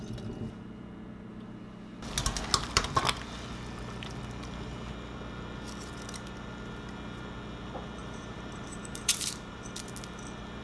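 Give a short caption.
Tap water running into a kitchen sink as raw pork back ribs go into a stainless mesh strainer, with wet clatters as the ribs are handled. Before and after it there are a few short knocks of handling.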